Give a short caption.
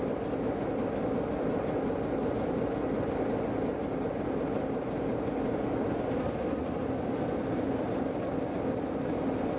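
Class 33 'Crompton' diesel locomotive's Sulzer eight-cylinder engine idling close by, a loud steady drone with a constant hum.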